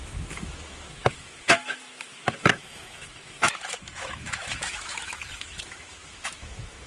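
Knife chopping raw pork on a wooden board: a handful of sharp, irregular chops in the first half. Then wet splashing as the pork pieces are handled in a bowl of water.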